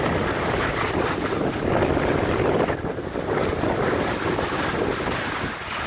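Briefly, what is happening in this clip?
Wind rushing over the microphone of a camera carried by a skier going downhill, rising and falling, mixed with the hiss of skis on snow.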